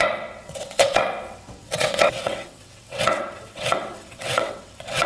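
Kitchen knife dicing an onion on a wooden cutting board: each stroke is a brief slicing crunch ending in a sharp knock of the blade on the board, repeated evenly about every two-thirds of a second.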